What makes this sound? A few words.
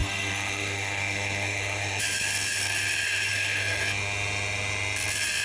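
rotary tool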